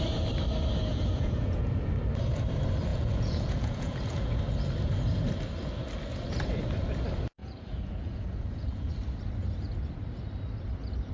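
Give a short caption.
City street ambience: a steady rumble of traffic.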